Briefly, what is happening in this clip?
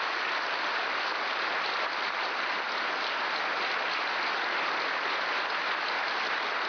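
An audience applauding in a long, steady round of hand clapping.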